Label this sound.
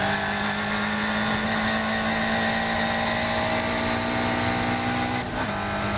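race car engine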